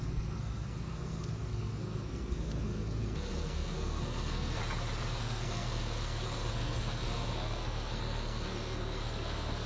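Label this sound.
crane engine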